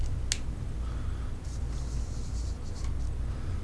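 Felt-tip marker and hand on paper: a few sharp clicks in the first half second, then a soft scratching from about one and a half to three seconds in, over a steady low hum.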